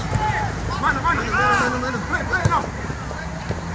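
Distant shouting voices during a football match: a few short rising-and-falling calls between one and two seconds in, over a steady low outdoor rumble.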